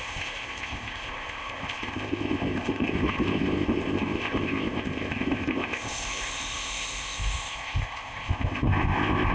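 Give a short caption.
Scuba diver breathing through a regulator underwater.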